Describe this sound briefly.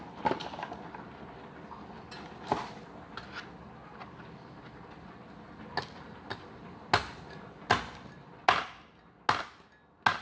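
Meat cleaver chopping cooked chicken on a plastic cutting board.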